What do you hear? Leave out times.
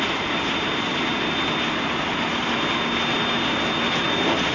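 Interior of a JR West Special Rapid Service electric train running between stations: a steady rumble of wheels and running gear on the track, with a faint steady high tone above it.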